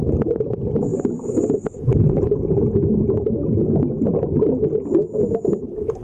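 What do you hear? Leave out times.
Scuba diver's breathing heard through an underwater camera: a constant crackling, bubbling rumble of regulator exhaust bubbles.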